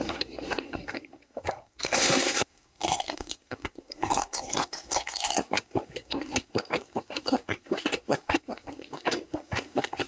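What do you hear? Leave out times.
Close-miked mukbang eating.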